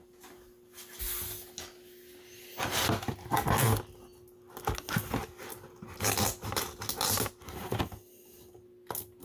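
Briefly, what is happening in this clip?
Plastic shrink-wrap being torn and crinkled off a cardboard trading-card box.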